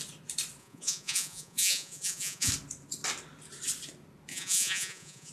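Stiff game cards sliding against each other and rustling as a stack is handled and fanned out by hand: a run of short, crisp swishes, with a soft bump about two seconds in.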